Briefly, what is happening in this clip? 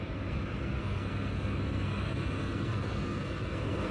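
Container freight train rolling past, its wagons making a steady rumble.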